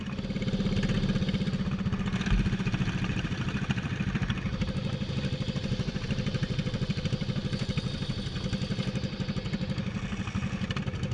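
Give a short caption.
Racing lawn mower engine, governed at 3650 rpm, running under the driver's throttle, its note swelling and easing several times.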